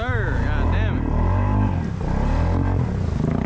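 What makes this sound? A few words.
ATV engine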